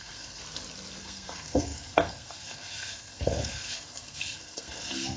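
Fish curry sizzling in a non-stick wok while a spatula stirs and nudges the fish pieces, knocking against the pan a few times about two and three seconds in.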